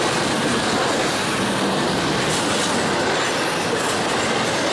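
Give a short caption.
CSX double-stack intermodal train's container well cars rolling past at close range: a steady, loud din of steel wheels on the rails.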